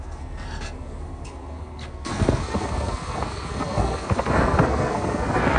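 Hino box truck's diesel engine idling, first heard inside the cab, then suddenly louder and rougher from outside about two seconds in.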